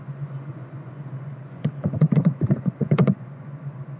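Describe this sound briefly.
Typing on a computer keyboard in quick runs of keystrokes.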